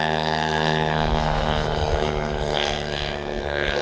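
DLE 85cc two-stroke gas engine of a giant-scale RC biplane running steadily in flight, with its propeller making a continuous drone at a nearly constant pitch.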